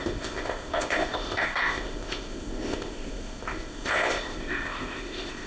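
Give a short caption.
Handling noise of a metal detector being assembled: irregular clicks, taps and light knocks as its coil cable is wound around the shaft and clipped in place.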